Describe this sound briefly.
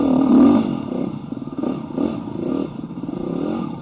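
Husqvarna dirt bike engine revving unevenly in short throttle bursts, with knocks and clatter, while crawling over rocks.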